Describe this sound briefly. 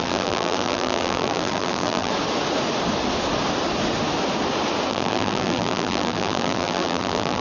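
Steady rushing noise of wind and choppy lake water, an even hiss with no engine note and no distinct events.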